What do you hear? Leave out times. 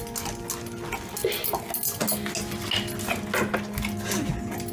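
Scattered light clicks and taps of dogs' claws and a small treat on a hard tile floor, over a faint steady low hum.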